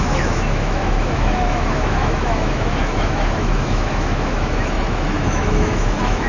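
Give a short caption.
Busy city street: a steady rumble of traffic with passersby talking.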